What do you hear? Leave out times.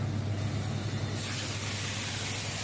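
A steady, loud low hum like an engine running nearby.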